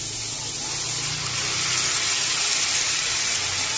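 Sardines in tomato sauce poured into a hot pan of sautéed garlic, onion and tomato, the sauce sizzling as it hits the pan and growing louder as more goes in.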